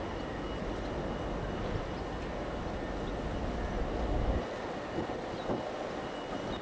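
Wind buffeting the microphone in a low rumble that drops away suddenly about four and a half seconds in, over a steady rushing background.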